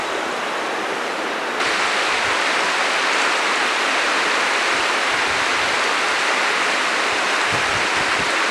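Steady rushing outdoor ambience, like flowing water or wind through forest. It steps up louder and brighter about one and a half seconds in, then holds even.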